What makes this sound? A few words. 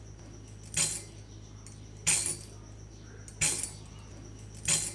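metal jingle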